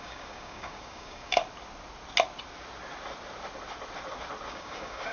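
Two sharp metallic clicks, a little under a second apart, as the cross-slide handle of a South Bend 14-1/2 inch lathe is rocked back and forth. The clicks are the cross-slide screw and nut knocking through their play, a sign of worn backlash that needs attention.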